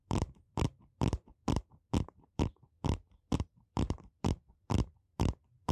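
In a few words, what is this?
plastic case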